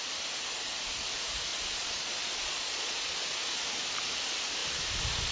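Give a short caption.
Steady outdoor hiss of wind through grass and vegetation.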